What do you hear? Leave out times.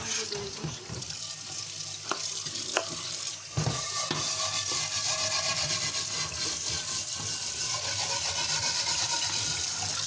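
Scrubbing and a few knocks against a frying pan in a stainless steel sink.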